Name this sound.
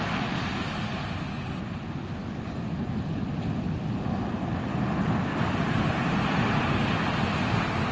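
ocean surf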